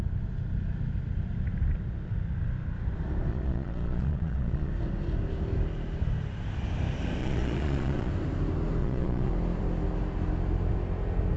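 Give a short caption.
Car engine and road noise while driving a winding mountain road: a steady low rumble whose engine note shifts up and down several times.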